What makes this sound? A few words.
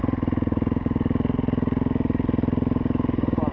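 motorcycle engine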